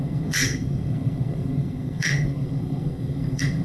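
Three sharp metallic clicks from a steel surgical clamp working in the toenail groove, the first about half a second in and the others at gaps of about a second and a half, each quieter than the one before.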